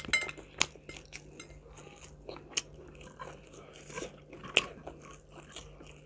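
Close-up mouth sounds of chewing crispy battered fried chicken: small wet crunches and crackles, with a few sharper clicks about a half, two and a half and four and a half seconds in.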